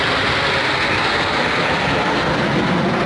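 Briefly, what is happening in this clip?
A formation of aerobatic display aircraft flying by.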